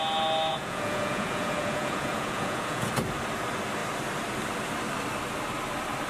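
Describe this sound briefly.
Yurikamome rubber-tyred automated guideway train running steadily, heard from inside the cabin.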